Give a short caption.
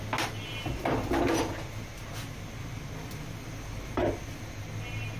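Cookware being handled.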